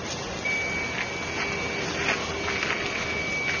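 A small motor or fan whirring steadily, with a thin high whine that sets in about half a second in and holds, and a few faint clicks.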